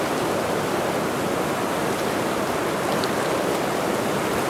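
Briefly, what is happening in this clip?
Mountain river running fast: a steady, even rush of water with no break or change.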